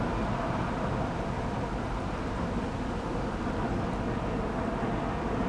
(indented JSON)
{
  "title": "Rte de Belval, Esch-sur-Alzette, Luxemburg - wind, machine sounds",
  "date": "2022-05-11 11:40:00",
  "description": "Esch-sur-Alzette, machine sounds from the nearby Acelor Mittal plant premises, fresh wind in trees\n(Sony PC D50, Primo EM172)",
  "latitude": "49.49",
  "longitude": "5.97",
  "altitude": "298",
  "timezone": "Europe/Luxembourg"
}